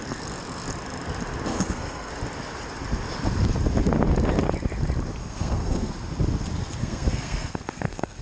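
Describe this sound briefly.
Gusty wind buffeting the microphone.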